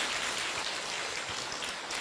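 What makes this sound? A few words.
applause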